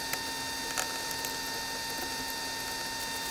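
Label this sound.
fork and plate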